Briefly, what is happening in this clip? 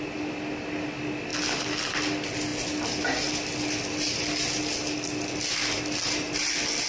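Light plastic crinkling and rustling as hands pick imitation crab sticks off a plastic bag and tear them into strips.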